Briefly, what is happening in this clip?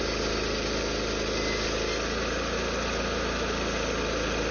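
Portable band sawmill's gasoline engine running steadily.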